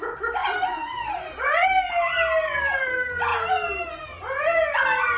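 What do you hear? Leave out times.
Two dogs, a yellow Labrador and a brown poodle, howling together with a man howling along.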